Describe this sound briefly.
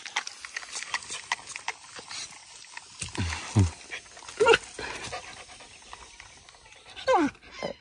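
A puppy panting and moving about.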